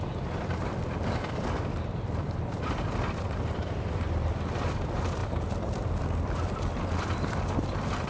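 Vehicle driving on a rough dirt track: a steady low engine drone under road noise, with frequent small rattles and knocks throughout.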